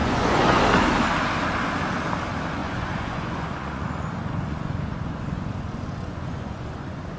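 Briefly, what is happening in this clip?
Road traffic: cars driving along a town street.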